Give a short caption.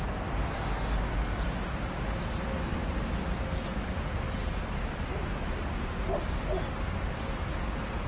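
A car passing on a wet road.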